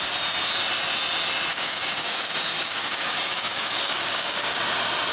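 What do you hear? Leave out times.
Handheld power tool motor spinning up.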